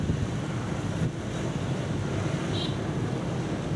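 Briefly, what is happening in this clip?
Steady street traffic of cars and motorbikes.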